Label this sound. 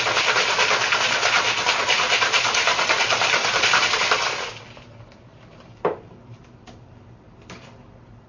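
cocktail shaker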